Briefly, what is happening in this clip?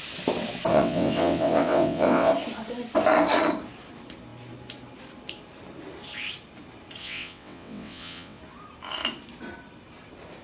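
Food sizzling in hot oil in a pan while it is stirred, with scrapes and clinks against the pan.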